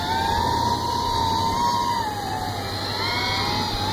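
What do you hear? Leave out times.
The electric motors and propellers of a small radio-controlled aircraft, most likely the 5-inch FPV quadcopter, whining overhead. The pitch wavers up and down as the throttle changes, over a steady low hum.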